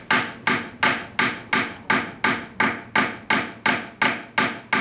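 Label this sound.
hammer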